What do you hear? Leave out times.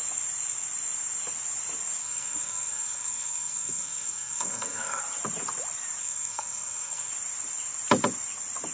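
Cicadas singing in a steady, continuous high-pitched drone.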